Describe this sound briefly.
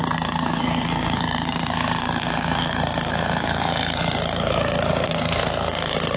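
Helicopter flying low overhead: its rotor chops steadily and its tone shifts slowly as it moves across the sky.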